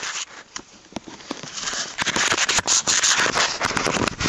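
Handling noise: the camera's microphone rubbing and scraping against something as it is carried and moved, a scratchy crackle full of small clicks that grows louder about two seconds in.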